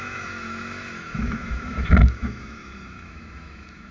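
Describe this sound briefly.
Can-Am Outlander 800R ATV's V-twin engine pulling through deep snow.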